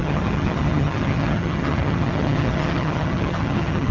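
Steady road traffic noise of a busy city street, an even low rumble with no distinct events standing out.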